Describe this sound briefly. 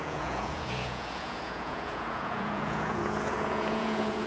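Track-day cars' engines and exhausts driving through a circuit corner one after another, overlapping as they go. Their engine notes repeatedly climb and drop in pitch as the cars lift off and accelerate.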